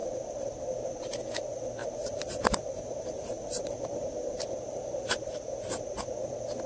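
Small spatula scraping and tapping pressed eyeshadow out of a makeup palette's pans: a scatter of faint short scratches and clicks, the loudest about two and a half seconds in, over a steady hum.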